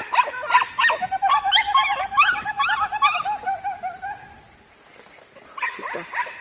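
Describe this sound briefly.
Small dog barking and yipping excitedly in quick high-pitched calls as it runs an agility course.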